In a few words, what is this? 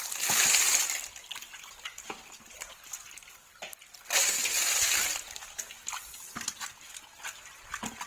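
water splash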